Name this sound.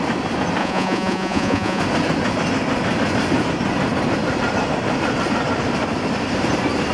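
freight train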